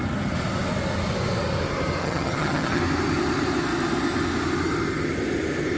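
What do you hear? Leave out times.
John Deere tractor's engine running steadily while stationary, with a steady high whine over the engine noise.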